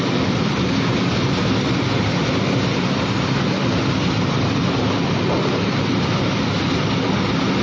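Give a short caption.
Long freight train running through at speed: a steady rumble and rattle of wagon wheels on the rails.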